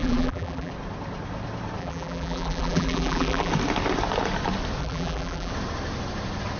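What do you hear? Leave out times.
Car tyre rolling over bell peppers on asphalt.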